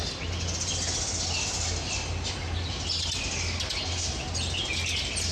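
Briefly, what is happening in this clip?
Birds chirping: many short, high chirps scattered irregularly, over a steady low hum.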